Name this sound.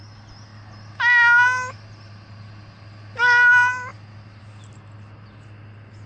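cat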